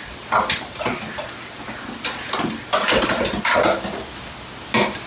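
Half a dozen sharp, irregular knocks and clatters of small objects being knocked about in a small tiled room: a child knocking things down.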